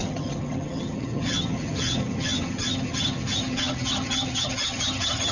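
Rotating shaft grinding against the seal face of its housing under load: a rhythmic rasping scrape, about four to five strokes a second, that starts a little under one and a half seconds in over a steady low hum. The sound marks friction between the faces, which is wearing them and will make the seal leak.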